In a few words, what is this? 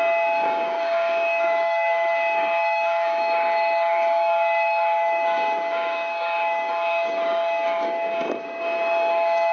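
warning siren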